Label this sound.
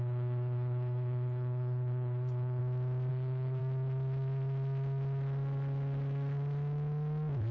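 racing car engine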